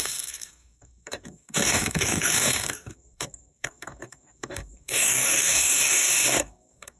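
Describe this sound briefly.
12V cordless ratchet running bolts down on a Toyota Camry's short-shifter assembly.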